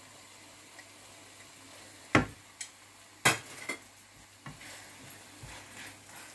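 Diced carrots tipped into a ceramic-coated sauté pan of frying vegetables, with two sharp knocks about two and three seconds in, then a slotted spatula stirring the mixture with light scraping and clicking over a low sizzle.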